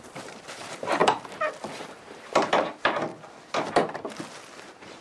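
A padlock and metal hasp bar on a wooden hut door being unlocked and worked loose: a few separate metallic clicks, clanks and knocks on the wood.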